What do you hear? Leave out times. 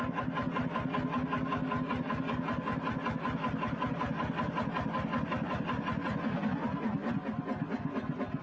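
Two-wheel walking tractor's single-cylinder diesel engine running steadily at idle, a fast, even chugging.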